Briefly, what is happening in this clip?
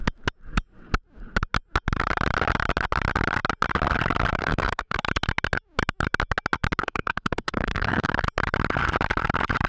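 Bobsleigh runners rushing down an ice track at speed: a loud, continuous rushing hiss chopped by rapid knocks and dropouts as the violently shaking camera mount rattles.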